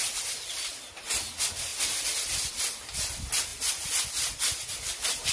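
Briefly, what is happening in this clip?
A grass broom swept in quick strokes against the underside of a tiled roof, brushing off dirt and cobwebs.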